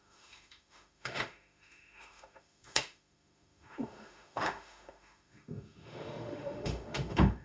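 Handling sounds: a flexible silicone sheet being lifted off and moved, with a few separate sharp clicks and taps as a small sublimated tag is set down on a marble slab. There is a longer stretch of rustling and two low thumps near the end.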